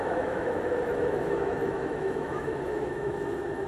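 Singapore MRT train running, heard from inside the carriage: a steady rumble and hiss of wheels and car, with a motor whine that falls slowly in pitch as the train slows.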